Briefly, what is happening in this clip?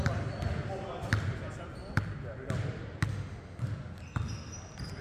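Basketballs being dribbled on a hardwood gym floor: repeated thumps ringing in a large hall, mixed with players' voices.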